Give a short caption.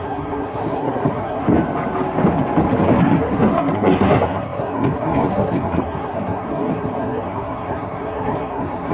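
Kitchen faucet running into the sink while dishes and metal utensils clatter and clink as they are washed.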